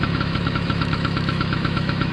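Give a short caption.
Auto-rickshaw engine idling with a fast, even pulsing beat.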